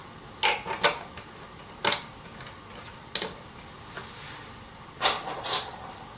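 Short, scattered clicks and taps of steel screws and a hard plastic armrest bracket being handled as the screws are set by hand into the bracket's holes under a chair seat, with a sharper, louder click about five seconds in.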